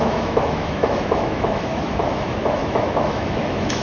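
Dry-erase marker writing on a whiteboard: faint short taps and strokes, with a brief high scratch near the end.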